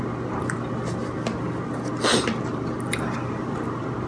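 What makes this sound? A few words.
chewing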